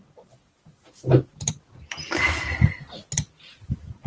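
A few faint, short clicks about a second in and again past three seconds, with a brief soft hiss between them.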